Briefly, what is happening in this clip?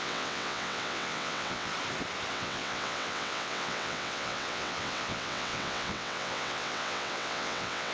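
Heavy rain pouring down in a steady, loud rush.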